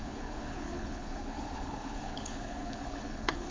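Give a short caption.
Quick, light hammer taps on a driver, seating the bearing and end plate of a Snap-on MG725 half-inch air impact wrench so it sits flush.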